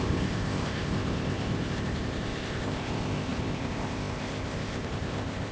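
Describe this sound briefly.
125cc two-stroke superkart engine running at high revs.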